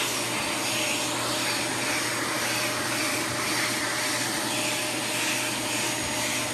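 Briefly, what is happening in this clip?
Dyson DC77 Animal upright vacuum cleaner running steadily, its hose wand and tangle-free turbine tool drawing over carpeted stair treads.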